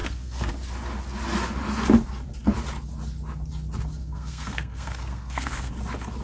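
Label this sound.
wiping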